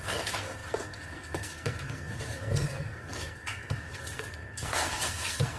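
Wire whisk beating a thin egg-and-sugar batter in a metal pot, with irregular clicks and taps as the whisk strikes the pot's sides.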